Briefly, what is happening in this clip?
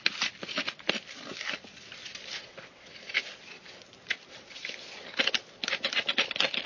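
Gloved hands scraping and rubbing at a Shire horse's dirty, feathered hoof.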